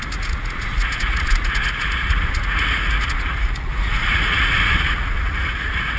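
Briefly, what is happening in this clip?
Snowboard scraping and hissing over bumpy, cut-up piste snow, the hiss swelling and easing, with wind noise on the camera microphone.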